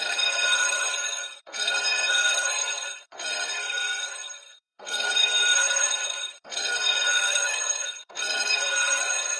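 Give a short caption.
A school bell ringing, one short recording looped over and over.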